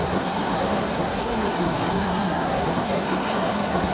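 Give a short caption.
BR Standard Class 7 'Britannia' steam locomotive No. 70013 Oliver Cromwell standing with steam escaping around its cylinders and driving wheels: a loud, steady hiss, with a low rumble that comes and goes.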